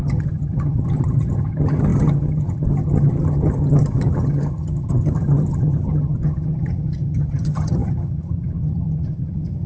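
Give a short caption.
Car driving on a gravel and dirt track, heard from inside the cabin: a steady low rumble of engine and tyres.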